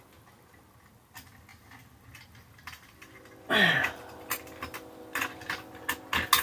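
Small metallic clicks and taps of a metal light fixture and its wires being handled and fitted together during wiring, sparse at first and then a quick run of sharp clicks in the second half. A brief hum of voice comes just before the run of clicks.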